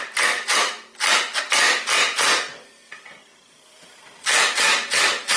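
Cordless impact driver hammering in short trigger taps, about three a second, to break loose a torch-heated, Loctite-held T25 Torx screw on a Polaris secondary clutch. There are two runs of taps with a pause of about a second and a half between them.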